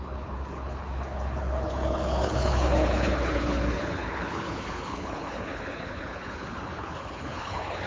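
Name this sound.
road traffic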